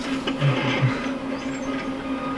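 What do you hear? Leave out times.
A steady, even low hum from running equipment, with scattered rustling and handling noises and a few faint murmured voices.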